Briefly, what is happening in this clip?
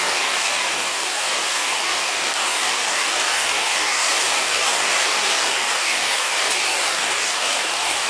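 Steady rain falling, an even hiss with the patter of many small drops.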